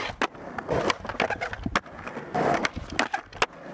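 Skateboard riding in a concrete bowl: wheels rolling over the concrete, broken by a string of about nine sharp clacks as the board and trucks strike the coping and land.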